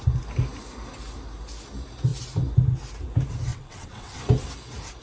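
Paintbrush dabbing and stroking matte medium over paper glued onto a painting: a series of dull, low thumps at uneven intervals as the brush presses on the surface.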